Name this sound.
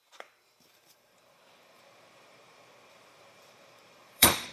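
metal stamping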